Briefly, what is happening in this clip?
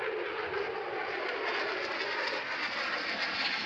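US F-16 fighter jet flying past, its jet engine noise loud and steady.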